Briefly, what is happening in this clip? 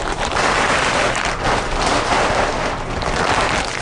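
Stiff plastic chemical splash suit rustling and crinkling as it is pulled up over the legs to the waist.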